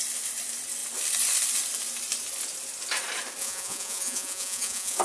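Chopped onion, garlic, curry leaves and cumin and fennel seeds sizzling in hot coconut oil in a metal pan while being tempered. About five seconds in it grows louder, with scraping strokes, as stirring begins.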